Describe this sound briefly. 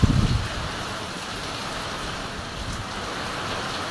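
Heavy typhoon rain and wind making a steady hiss.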